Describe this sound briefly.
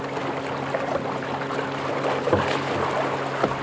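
Choppy sea slapping and splashing against a sea kayak's hull, with wind buffeting the microphone.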